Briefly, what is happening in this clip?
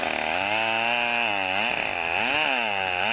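Husqvarna 572XP two-stroke chainsaw cutting into a maple log. The engine's pitch keeps sagging and climbing back as the chain bogs down in the wood and frees up.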